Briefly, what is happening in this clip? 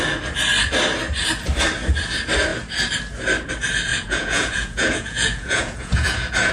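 A woman panting heavily as she dances, with her bare feet thudding and shuffling on the floor in quick irregular steps.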